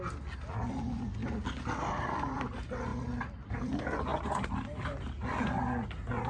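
A dog growling and barking repeatedly while it grips a bite toy in its jaws and refuses to let go.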